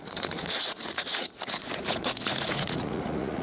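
A foil trading-card pack wrapper being torn open and crinkled by hand, in a run of ripping and crackling bursts over the first two and a half seconds. After that it fades to a quieter rustle.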